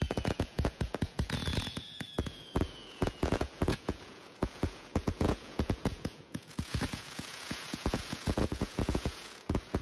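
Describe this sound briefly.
Consumer aerial fireworks going off in a rapid barrage of bangs and pops.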